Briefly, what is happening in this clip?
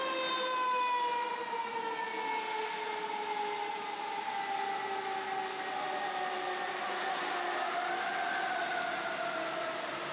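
Federal Q mechanical siren on fire apparatus, wound up in quick rises several times and left to coast down in long falling wails, over a low diesel engine rumble and the hiss of tyres on a wet road.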